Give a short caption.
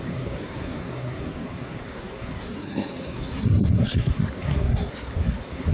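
Outdoor ambience: faint high chirps over a low steady hum.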